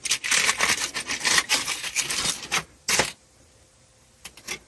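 Aluminium foil crinkling and rustling under a hand for about three seconds, with a short louder crackle just after, then two light clicks near the end.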